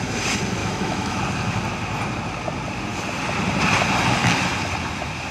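Boat under way in rough sea: a steady rush of churning water and wind over a low rumble, swelling louder about three and a half seconds in.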